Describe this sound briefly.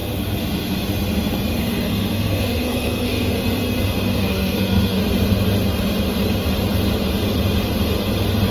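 Haas VF-8/40 HE vertical machining centre running.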